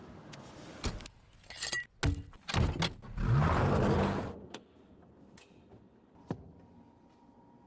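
A run of sharp clicks and knocks in the first few seconds, then a car's tyres spinning on a dirt and gravel road for about a second and a half as it pulls away hard, throwing up grit; this spin is the loudest sound. A couple of faint clicks follow.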